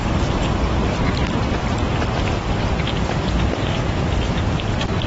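Cat chewing and lapping wet food: faint, irregular smacking and small clicks, a few of them sharper, over a steady low rumble.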